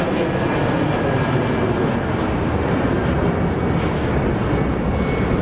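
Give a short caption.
Airbus jet airliner taking off at full thrust: a steady engine rush with whining tones that slowly fall in pitch as it climbs away.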